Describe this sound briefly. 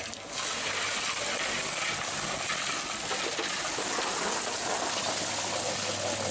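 Drum concrete mixer turning while its drum is tipped to pour out wet concrete: a steady, gritty rush of gravel and cement sliding out of the rotating drum.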